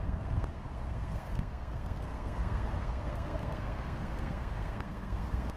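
Outdoor ambience of wind rumbling on the microphone over a steady hiss of light rain.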